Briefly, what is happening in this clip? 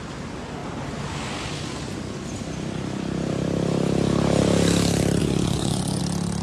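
A motor vehicle passing on the road.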